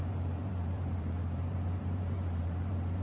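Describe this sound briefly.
DMG Mori DMU 125 monoBLOCK 5-axis machining center running with a steady low hum as its spindle head traverses.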